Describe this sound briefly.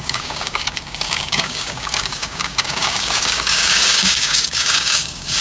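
Paper food wrapper crinkling and crumpling as it is handled.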